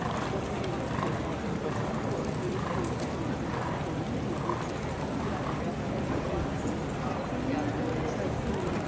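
Racehorses walking in the paddock, their hoofbeats heard under a steady murmur of crowd voices.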